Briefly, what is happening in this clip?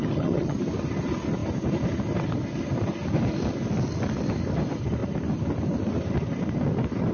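Passenger train running at speed, a steady loud rush of wheel-on-rail rumble mixed with wind noise on the microphone.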